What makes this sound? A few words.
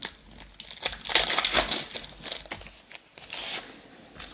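card pack wrapper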